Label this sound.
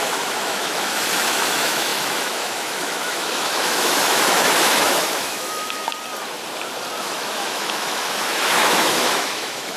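sea waves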